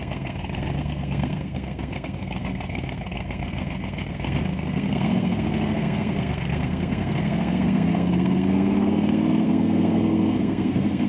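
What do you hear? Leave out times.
Cobra replica's 427 FE side-oiler V8 on eight-stack Weber carburetors running while driving.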